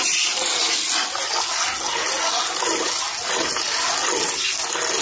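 Hand-milking into a metal pail: streams of milk squirting from a cow's teats into the bucket and splashing into the froth already in it, a steady hiss that stops abruptly at the end.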